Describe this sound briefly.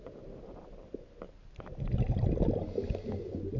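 A diver's breathing heard underwater.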